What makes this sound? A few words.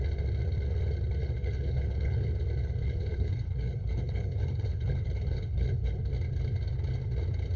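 car engine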